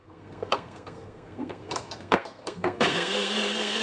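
Plastic knocks and clicks as a blender cup is seated on a compact personal blender's base. About two and a half seconds in, the blender motor starts abruptly and runs steadily, its pitch rising briefly before settling, as it blends cooked rice and its cooking water.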